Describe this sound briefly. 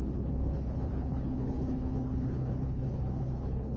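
Single-engine light aircraft's piston engine and propeller droning steadily, heard inside the cockpit.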